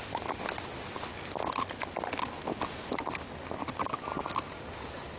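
Dog chewing a bone, its teeth making irregular crunching and cracking clicks in quick clusters, which thin out near the end.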